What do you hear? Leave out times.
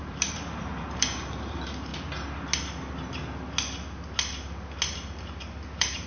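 Bonsai scissors snipping through the fine roots of a shinpaku juniper's root ball.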